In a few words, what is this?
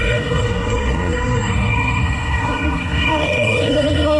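RC boat motor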